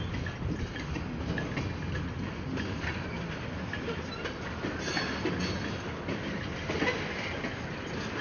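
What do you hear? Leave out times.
Freight train of tank cars and boxcars rolling past: a steady rumble of steel wheels with clickety-clack over the rail joints, and a couple of brief high squeals.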